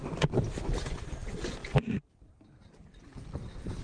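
Wind rumbling on the microphone, with a few sharp knocks about half a second in and at two seconds, then a brief muffled drop.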